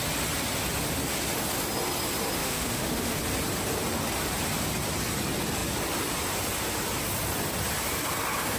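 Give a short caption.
High-pressure wash wand at a self-serve car wash spraying water onto a minivan's body panels: a loud, steady hiss of spray.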